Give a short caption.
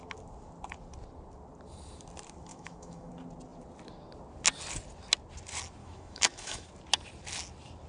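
Baitcasting reel and line being handled while a backlash is picked out: scattered sharp clicks and ticks.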